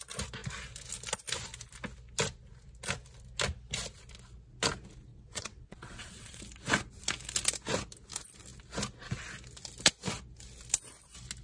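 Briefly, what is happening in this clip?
Purple puffy clay slime being poked, squeezed and stretched by hand, giving irregular sticky crackles and small pops, thicker in spells when it is pulled apart.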